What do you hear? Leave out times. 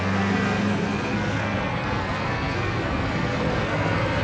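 A car engine idles with a steady low hum over traffic noise.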